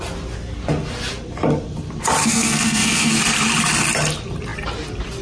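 Bathroom sink faucet running, water splashing into the basin and drain for about two seconds, then shut off sharply. Two light knocks come just before it.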